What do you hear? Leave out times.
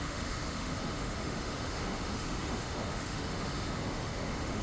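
Small 49cc four-stroke engine of a motorized beach cruiser running steadily at a leisurely cruising pace. It is a new engine being broken in.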